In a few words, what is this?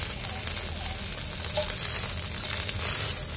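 frying food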